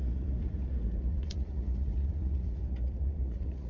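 Steady low rumble of a 4x4 vehicle on the move, its engine and road noise, with a faint click about one and a half seconds in.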